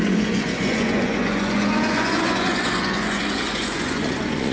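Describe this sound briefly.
A motor vehicle's engine running close by on a city street.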